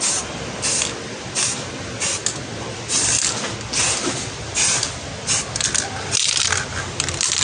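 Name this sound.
spray can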